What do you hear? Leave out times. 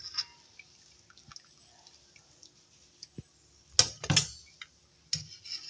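Boiled chicken pieces lifted out of hot broth with a wire spider strainer, broth dripping and splashing faintly.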